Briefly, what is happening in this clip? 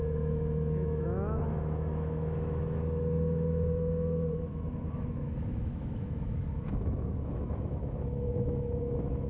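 Motorcycle engine running steadily while riding.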